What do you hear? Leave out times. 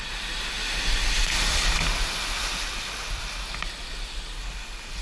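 Whitewater rushing through a river rapid, steady and loud, with a low rumble of wind on the microphone.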